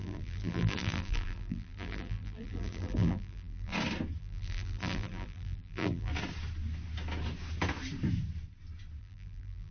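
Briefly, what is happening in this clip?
Cabin noise inside a moving gondola lift.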